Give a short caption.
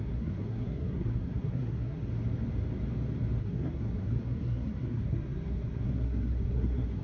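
Cabin noise inside a Boeing 737-900 on approach: a steady, low rumble of the CFM56 engines and airflow past the fuselage.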